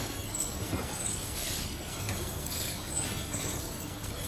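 Steady factory-floor noise of assembly-line machinery, a low hum under a hiss, with faint brief bursts now and then from the handheld auto-feed screwdrivers.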